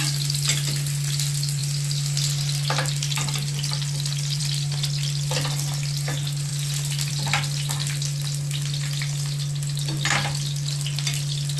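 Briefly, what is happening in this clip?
Onion slices sizzling in a ridged grill pan on a gas stove, with scattered clicks and scrapes of a metal spoon lifting them onto a glass plate, over a steady low hum.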